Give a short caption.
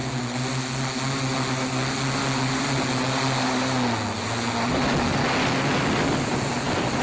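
Tarot 680Pro hexacopter's six electric motors and propellers humming, heard from the camera on board, over a steady rushing hiss.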